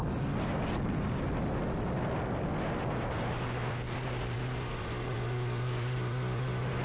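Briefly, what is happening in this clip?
CFMoto Papio's single-cylinder motorcycle engine running at a steady pitch while riding, under heavy rushing wind noise on the microphone.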